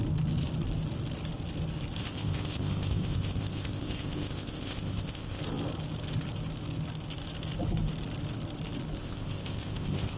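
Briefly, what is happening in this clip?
Steady engine and road noise of a Dacia Duster 1.3 TCe 4x4 driving.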